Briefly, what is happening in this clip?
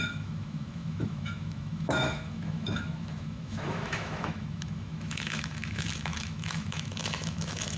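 Plastic zip-top bag rustling and crinkling as it is handled and filled with mashed potato.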